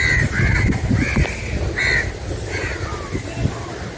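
Crows cawing, about five harsh calls in the first three seconds, getting fainter. There are a couple of dull thumps and a sharp click about a second in.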